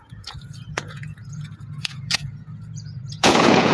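Scorpion 20-shot 30 bore (7.62×25 mm) pistol firing a burst on automatic: after a few faint handling clicks, a loud rapid string of shots begins about three and a half seconds in and runs on, the reports blurring into one continuous blast.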